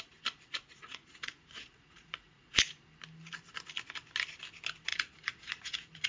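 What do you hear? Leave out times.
A plastic spatula scraping and crumbling pressed eyeshadow out of its compact pan.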